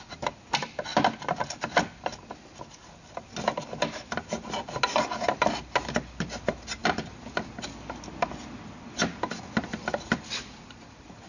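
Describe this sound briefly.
Irregular clicks, taps and scraping of metal and plastic parts as a VW Mk4 short throw shifter assembly is worked by hand, its lever and springs being forced into place with a screwdriver.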